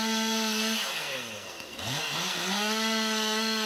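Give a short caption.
Chainsaw running at full throttle, cutting.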